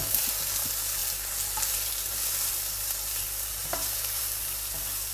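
Diced zucchini sizzling in oil in a non-stick frying pan, with a couple of light taps from a spatula moving the pieces, one about three and a half seconds in.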